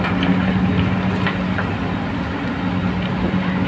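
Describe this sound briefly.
Diesel engines of Komatsu and Kobelco hydraulic excavators running steadily under load while digging, with a constant low hum. A few faint knocks sound now and then.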